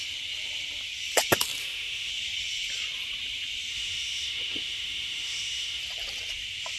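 Steady high-pitched buzz of insects in the woods, with two quick clicks close together about one and a half seconds in as water is sipped through a hydration pack's bite valve.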